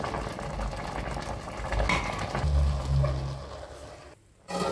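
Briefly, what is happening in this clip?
Rice simmering in a large stainless steel pot while a metal spoon stirs it, with a few sharp clinks of the spoon against the pot.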